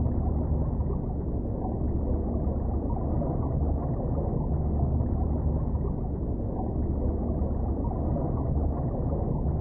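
Steady, muffled low rumble of underwater ambience picked up by a submerged camera in its waterproof housing, with no distinct events.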